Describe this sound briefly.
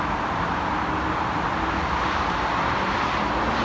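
Steady hum of distant road traffic: an even noise of tyres and engines with no single event standing out.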